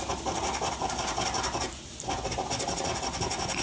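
A coin scraping the coating off a scratch-off lottery ticket in quick rubbing strokes, with a brief pause about two seconds in.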